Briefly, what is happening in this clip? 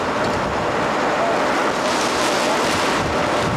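Strong storm wind gusting and buffeting the microphone, a steady rough rush of noise.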